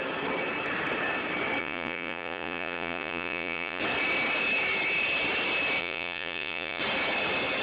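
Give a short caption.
ÖBB class 1116 Taurus electric locomotive approaching and passing close by at speed with its train.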